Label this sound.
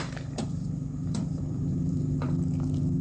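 ladle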